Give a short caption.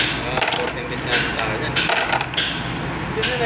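Small metal parts of a dismantled air-conditioning compressor (bolts and steel valve plates) clinking against each other and the tray as they are handled.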